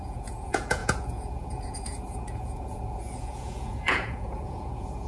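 Light clicks and knocks from kitchen utensils being handled at the cooking pot: three quick taps about a second in, and one sharper knock with a brief ring a little after four seconds, over a low steady hum.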